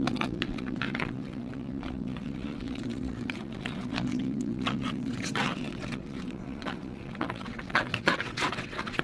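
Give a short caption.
Fillet knife cutting along a crappie's body on a plastic tray.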